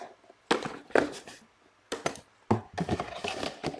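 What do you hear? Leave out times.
A cardboard trading-card box and the foil pack wrappers inside it being handled.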